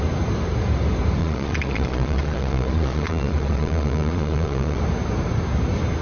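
Steady low outdoor rumble, with a few light clicks about one and a half seconds in and one sharper click a little later, as the metal gas cap is handled.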